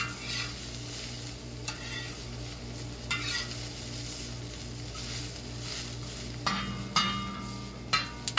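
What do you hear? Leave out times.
A metal spatula scraping and stirring shredded cabbage on a hot steel plow-disk discada over charcoal, the cabbage sizzling as it fries.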